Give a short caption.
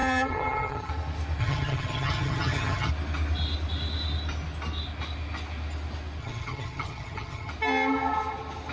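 Container freight train wagons rolling past with a low rumble and small clicks of wheels over rail joints.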